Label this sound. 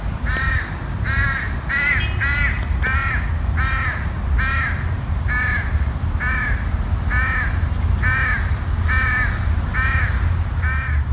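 bird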